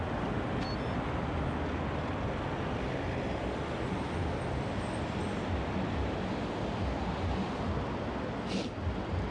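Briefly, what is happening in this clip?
Wind rushing over the microphone of a moving bicycle rider, mixed with road traffic noise.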